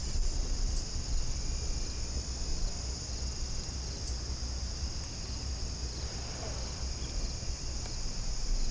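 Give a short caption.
Late-summer evening insect chorus: a steady, high-pitched trilling that does not let up, with a low rumble underneath.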